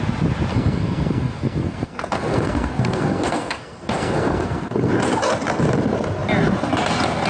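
Wind on the microphone over open water, then from about one and a half seconds in skateboard wheels rolling on a wooden backyard mini ramp, with repeated sharp clacks of the board hitting the ramp's deck and coping.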